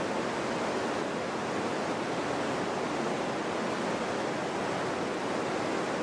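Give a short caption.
Fast glacial river water rushing through a narrow rock gorge: a loud, steady, unbroken rush of white water.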